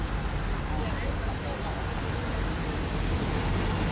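Street ambience: a steady low rumble of traffic with faint voices of people nearby.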